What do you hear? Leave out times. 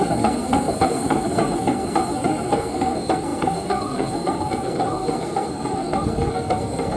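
Steam train running past and moving away.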